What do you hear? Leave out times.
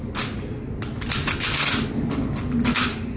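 Plastic 3x3 speedcube being turned fast in a speedsolve: a rapid, uneven clacking of layers turning.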